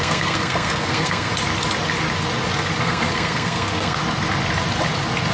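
Fish bones frying in hot oil in a pan under a mesh splatter screen: steady sizzling with scattered small pops and crackles, over a low hum.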